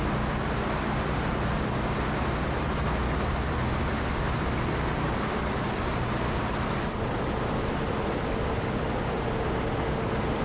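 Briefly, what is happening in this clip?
Rushing water of a canyon river and waterfall: a steady, loud hiss, with a faint low hum under it for the first two-thirds.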